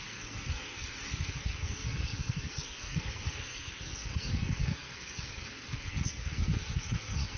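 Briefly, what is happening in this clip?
A large flock of starlings calling together: a dense chorus of many overlapping short high whistles and chirps.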